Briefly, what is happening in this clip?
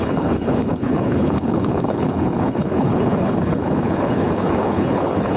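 Motorcycle riding at speed, with steady wind noise on the microphone over the engine and road noise.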